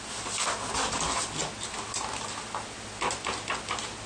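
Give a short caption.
Stiff paper rustling and crackling as a large poster sheet is handled, in quick irregular crinkles and taps.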